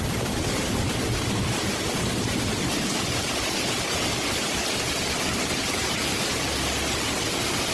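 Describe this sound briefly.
Heavy monsoon rain pouring steadily onto grass, puddles and a paved path: a dense, even hiss of downpour.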